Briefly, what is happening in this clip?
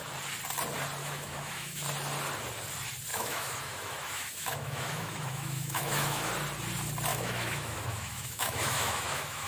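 Hands squeezing, scooping and crumbling wet charcoal sand in a tub of water.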